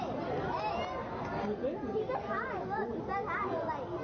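Children's voices chattering and calling out, several at once, with high, swooping pitches over a background babble of other voices.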